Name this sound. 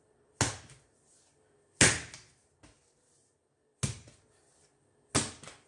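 bread dough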